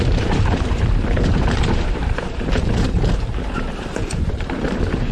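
Mountain bike rolling fast down a dirt singletrack: tyres on dirt and small rocks, with frequent rattles and knocks from the bike over bumps, over a low wind rumble on the microphone that eases off in the second half.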